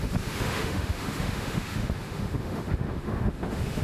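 Wind buffeting the camera microphone on a ship's deck, with a steady low hum underneath. It cuts in suddenly just after the start.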